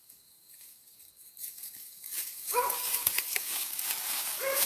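Rustling and crackling through dry brush and leaves that starts about one and a half seconds in, with two short whimpers from the hunting dog, one near the middle and one near the end, and a single knock between them.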